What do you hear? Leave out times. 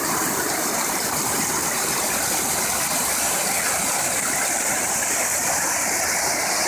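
River water rushing steadily over a small waterfall and shallow rock-ledge rapids.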